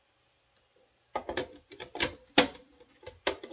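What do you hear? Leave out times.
Dried chili peppers rustling and rattling as they are tipped into a plastic food-processor bowl. Sharp plastic knocks follow as the bowl and tray are handled.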